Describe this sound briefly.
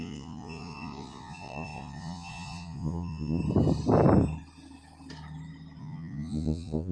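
John Deere excavator's diesel engine running steadily while its travel alarm sounds a repeating high beep.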